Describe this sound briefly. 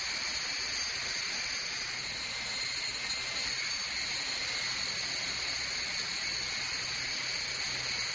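Small electric RC helicopter, a Lama V3 in a nano frame, flying: a steady high-pitched whine from its electric motors and spinning rotors.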